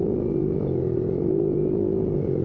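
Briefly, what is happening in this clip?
Motorcycle engine running steadily at riding speed on a dirt road, mixed with wind and road noise and some rattling.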